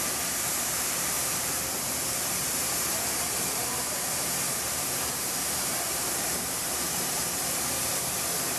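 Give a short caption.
OKK HM100S horizontal machining center milling an aluminium housing with coolant running: a steady hiss of cutting and coolant spray over the running spindle, with a faint high tone that comes and goes.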